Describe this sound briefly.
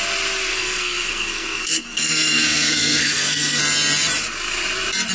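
Angle grinder cutting through the car's painted steel rear bulkhead panel, in repeated loud stretches of cutting with the motor's pitch dipping and recovering between them.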